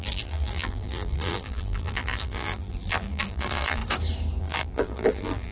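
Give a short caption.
Scattered clicks, taps and light rattles of a mounting bracket being handled and tried against a car's bulkhead, over a low steady rumble.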